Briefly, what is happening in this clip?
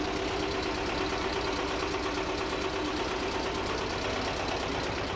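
Old two-cylinder marine diesel engine of a homemade displacement boat, running steadily with a knocking diesel beat.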